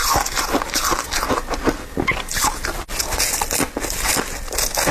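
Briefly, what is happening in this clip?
Compacted shaved ice being bitten and chewed close to the microphone: many sharp, crisp crunches in quick, irregular succession.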